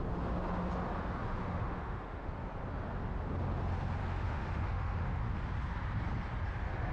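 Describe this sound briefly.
Steady outdoor noise: a low rumble with a hiss over it, swelling and easing a little.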